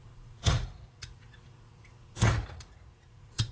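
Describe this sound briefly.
Ball-peen hammer knocking a steel pin into a Ford tractor leveling box's shaft.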